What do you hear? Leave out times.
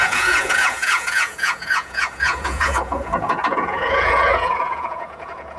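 Freshly overhauled Tata Ace Mega turbo-diesel engine turning over on its starter motor with the injector connector unplugged, so it cranks without firing.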